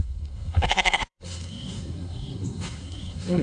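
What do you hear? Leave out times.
Goat bleating.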